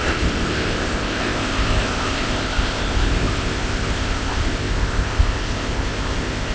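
Town street ambience: a steady rumble of road traffic.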